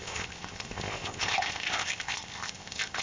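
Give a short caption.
Hands splashing and scooping in a shallow hole of muddy water, with irregular splashes and drips.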